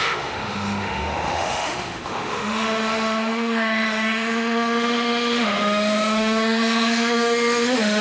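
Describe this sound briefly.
Two-stroke Yamaha F1ZR race motorcycle at full throttle on track, its engine note climbing through the revs and dropping back at each gear change, over and over.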